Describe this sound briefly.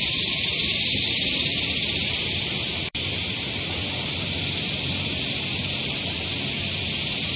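Cicada chorus: a steady high buzzing hiss that swells and fades in slow waves.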